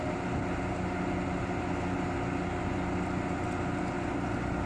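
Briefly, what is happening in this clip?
John Deere 120C excavator's diesel engine running steadily.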